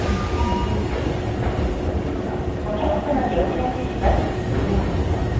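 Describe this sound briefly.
Hankyu 1000 series electric train pulling slowly into the platform, a steady low rumble of wheels on rail.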